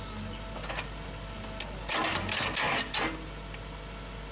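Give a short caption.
Cat 305E2 mini excavator's diesel engine running steadily as the boom and arm are worked on the hydraulics.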